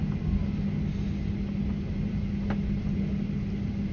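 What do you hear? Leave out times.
Cabin sound of a Boeing 737-900 taxiing: its CFM56-7B engines at idle thrust giving a steady low hum over a rumble, with scattered faint clicks and knocks.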